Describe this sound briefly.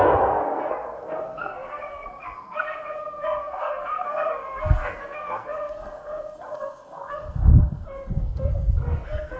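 A pack of rabbit-hunting dogs baying steadily as they run a rabbit's trail.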